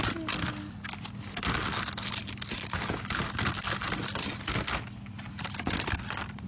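Blister-packed keychains clicking and rattling as they are handled on a store peg hook, in irregular clusters of sharp clicks.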